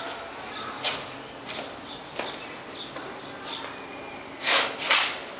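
Small birds chirping faintly in short, falling notes that repeat, with two brief noisy bursts close together about four and a half seconds in.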